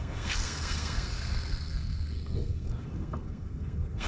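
Wind rumbling on the microphone over open water from a kayak, steady and low, with a short rustle about half a second in.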